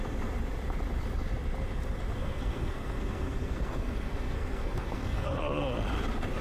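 Suzuki V-Strom 800 DE's parallel-twin engine running as the bike is ridden, mixed with a steady heavy wind rumble on the helmet-mounted camera's microphone.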